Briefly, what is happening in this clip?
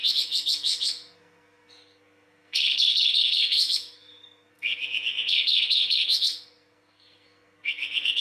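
Caged flamboyan songbird singing in full voice (gacor).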